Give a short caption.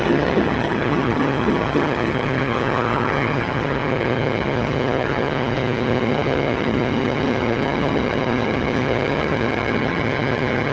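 Container freight train's wagons rolling past: a steady rumble and rattle of wheels on the rails.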